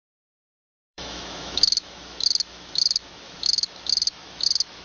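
A cricket chirping: short high chirps of a few rapid pulses each, nearly two a second, seven in all, over a faint steady hiss. It starts about a second in, after silence.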